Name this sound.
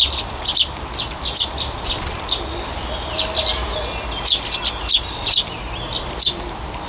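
sparrow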